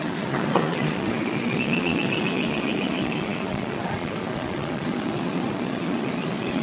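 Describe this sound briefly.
Outdoor ambience: small birds chirping over a steady low background hum.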